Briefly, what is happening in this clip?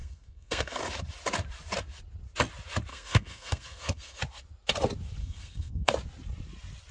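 Steel shovel scraping and scooping through a cement mix in a metal wheelbarrow, in repeated rough strokes as the mortar is turned and lifted.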